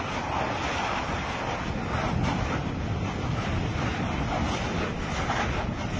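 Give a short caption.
Steady roar of lava fountaining from an erupting Kīlauea fissure.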